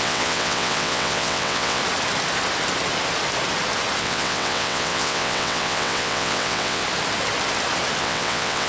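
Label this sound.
rain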